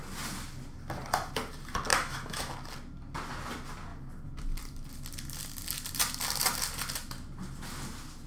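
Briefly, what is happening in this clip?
Trading-card pack wrappers being torn open and crinkled, with cards handled between, in irregular bursts of rustling and light clicks.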